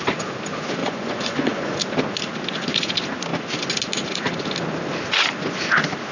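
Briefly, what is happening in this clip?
Scattered light clicks and knocks of aluminium frame parts and small metal screws being handled on a wooden workbench.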